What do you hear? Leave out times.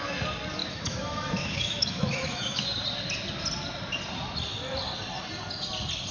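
A basketball being dribbled on a hardwood gym floor, bouncing repeatedly, with players' and spectators' voices echoing in the large hall.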